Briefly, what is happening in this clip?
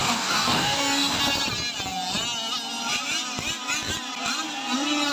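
Several petrol-engined RC tunnel catamaran powerboats at full throttle make a loud, high-pitched buzz of many small two-stroke engines together.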